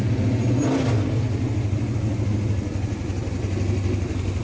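Big-block dirt modified race car's V8 engine idling loudly and steadily, with a brief swell about half a second in.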